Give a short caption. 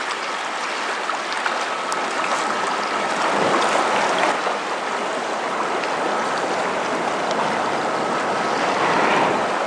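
River water washing against the shore and wind on the microphone, rising and falling in irregular swells, with a thin steady high-pitched whine running underneath.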